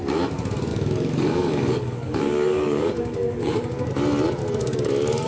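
Two motorcycle engines revving unevenly as the bikes pull away across the floor of a well-of-death pit, their pitch rising and falling with the throttle.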